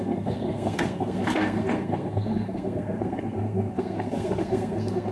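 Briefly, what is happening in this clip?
A steady low mechanical hum runs throughout, with a few short taps and knocks.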